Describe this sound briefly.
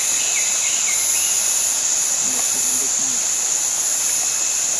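Steady, high-pitched drone of a tropical forest insect chorus, even throughout.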